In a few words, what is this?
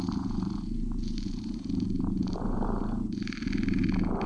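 cat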